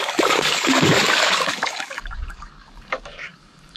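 Water splashing and sloshing as a hooked fish thrashes at the surface beside a kayak. About two seconds in it cuts off abruptly to a quiet background with a few faint clicks.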